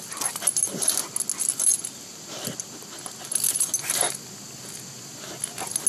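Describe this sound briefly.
A dog sniffing and snuffling at a mouse on the ground in short, irregular bursts, over a steady high hiss.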